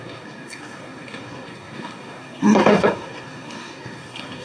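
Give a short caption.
A person eating quietly, with soft chewing.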